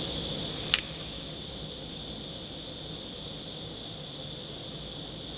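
A chorus of crickets trilling steadily. A sharp click about a second in and a fainter one near the end.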